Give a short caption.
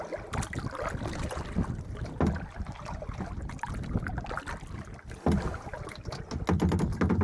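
Wind buffeting the microphone over water lapping and splashing against a kayak's hull.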